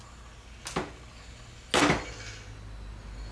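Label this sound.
sharp sounds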